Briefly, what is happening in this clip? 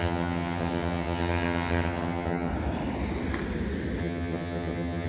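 Steady rush of river water pouring through the arches of a stone bridge.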